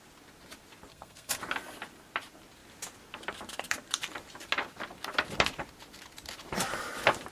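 Folded paper instruction sheet rustling and crinkling as it is handled and turned over, a run of irregular sharp crackles.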